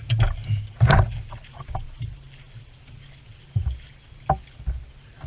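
Knocks, thumps and clatter of people moving and handling gear inside a fishing boat. The loudest bang comes about half a second in, with a few smaller bumps near the end.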